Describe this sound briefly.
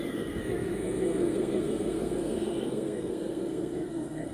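Motor of a radio-controlled model wheel loader running while it drives and pushes dirt, its pitch rising and falling again and again.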